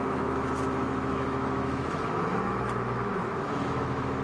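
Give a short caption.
2002 New Flyer D40LF transit bus's diesel engine running.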